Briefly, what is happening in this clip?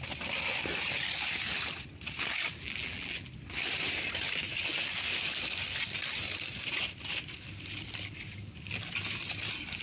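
Aluminium foil crinkling and crackling as it is peeled open and pulled back by hand from a roasted chicken parcel. It comes in stretches with short pauses between handfuls.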